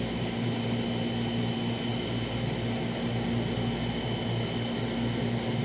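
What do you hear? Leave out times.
Steady mechanical hum and rushing noise of reef aquarium equipment (pumps and fans), with a thin high whine over a low drone.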